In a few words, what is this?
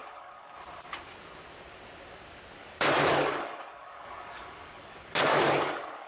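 rifle gunshot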